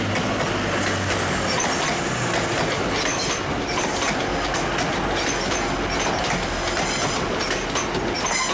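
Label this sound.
train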